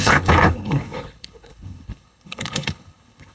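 Light clicks and rattles of a three-port motorised valve's manual lever and metal actuator cover being worked by hand. There is a burst near the start and a cluster of clicks about two and a half seconds in. The lever has very little play, the sign that the valve is sitting in its hot-water position.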